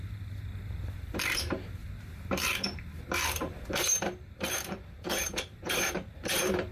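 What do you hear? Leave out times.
Socket ratchet with a 3/4 inch socket working the rear axle nut off a Suzuki Boulevard S50 motorcycle.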